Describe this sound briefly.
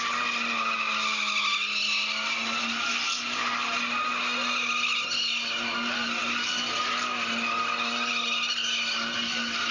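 A turbocharged Toyota Corolla is doing a burnout.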